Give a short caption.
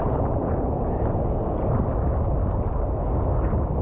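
Muffled sloshing and rumbling of sea water around a waterproofed action camera held in the surf, with scattered knocks as it is handled and rubbed against clothing.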